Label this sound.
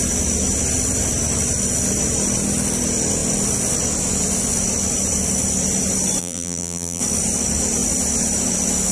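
insects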